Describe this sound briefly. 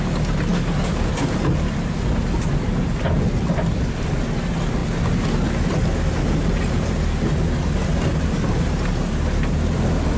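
A vehicle engine running steadily under load, heard from inside the cab as it drives over a rough, wet forest track, with a low, even drone and occasional short knocks and rattles.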